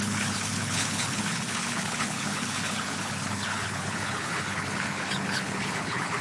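Mallard ducklings calling with a few short, high peeps over a steady low hum.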